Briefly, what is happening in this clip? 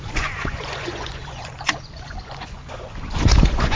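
Baitcasting reel being cranked to retrieve a topwater lure, with a few sharp clicks.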